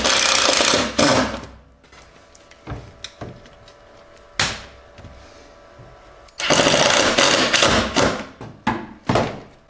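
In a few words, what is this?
drill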